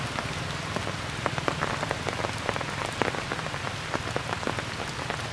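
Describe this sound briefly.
Steady rain, with many separate drops striking sharply close to the microphone.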